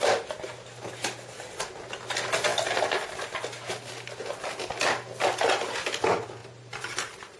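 Cardboard box being opened and its contents handled: scattered clicks and knocks of the flaps and packaging, with rustling in between, over a faint steady low hum.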